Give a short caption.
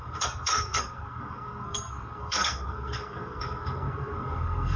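Plastic-bagged merchandise being handled on metal display hooks.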